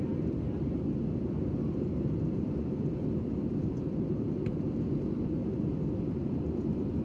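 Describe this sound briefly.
Steady cabin noise inside an Airbus A320 in flight: an even, low rumble of engines and airflow.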